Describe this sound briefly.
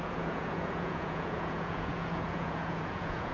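Steady rumble and hiss of distant jet engines from an Airbus A350-900 with Rolls-Royce Trent XWB engines on final approach, with a steady low hum underneath.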